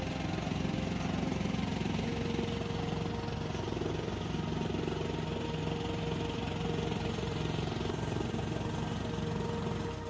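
Engine-driven farm chopping machine running steadily and loudly while bundles of dry sugarcane stalks are fed into it.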